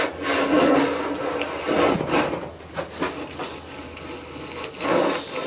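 Hand plane shaving across a laminated 2x4 bench top in several strokes, knocking down high spots to flatten it. A couple of sharp knocks come near the end.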